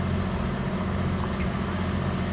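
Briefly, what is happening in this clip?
A steady low engine hum that neither rises nor falls, with faint voices around it.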